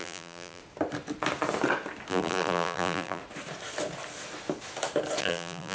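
Cardboard shipping box being opened by hand, its packing material rustling and crinkling in irregular bursts, loudest about two and a half seconds in.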